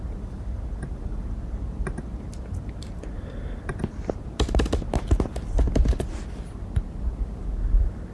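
Computer keyboard and mouse clicks: a few scattered light clicks, then a quick run of sharper clicks about halfway through.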